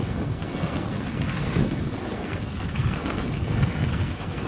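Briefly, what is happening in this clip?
Mountain bike riding fast down a gravel forest trail: wind buffeting the camera microphone over the steady rumble of the tyres, with the odd sharp knock from the bike over bumps.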